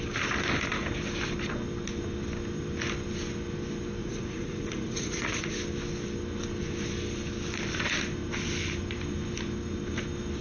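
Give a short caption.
Fingertips tapping and sliding on newsprint, with soft rustles of the paper.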